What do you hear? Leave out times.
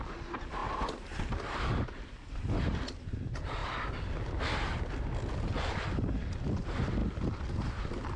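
Wind buffeting the microphone of a mountain biker riding downhill, a steady loud rumble with the tyres on dirt and frequent knocks and rattles of the bike over rough ground.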